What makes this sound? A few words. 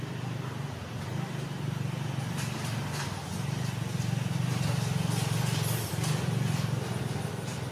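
engine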